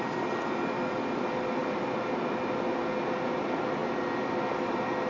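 Metra bilevel commuter coaches rolling slowly past at the platform: a steady rumble and hiss of wheels on rail and the cars' running equipment, with a few faint steady hums.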